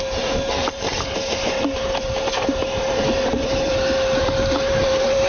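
Vacuum mode of a HIKO Multi Archer 4-in-1 pressure washer, a universal (brushed) motor unit, running with a steady whine as its crevice nozzle sucks dust and cigarette ash off car floor carpet. Scattered ticks come from coarse grit being drawn up the hose.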